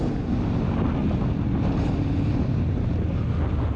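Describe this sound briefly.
Quad bike (ATV) engine being ridden under throttle.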